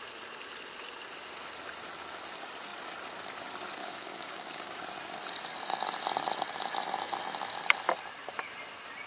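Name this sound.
pouring water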